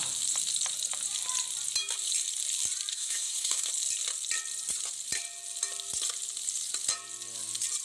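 Sliced red onions sizzling in hot oil in an aluminium pot as they are sautéed, a steady hiss. From about two and a half seconds in, a metal utensil stirring them strikes the pot about ten times, each clink ringing briefly.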